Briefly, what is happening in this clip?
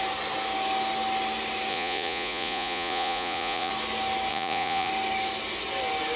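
Cordless stick vacuum cleaner running steadily as it is pushed over carpet: an even motor whine over a rush of air.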